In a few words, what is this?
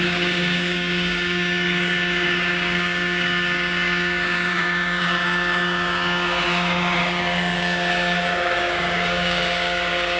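RC helicopter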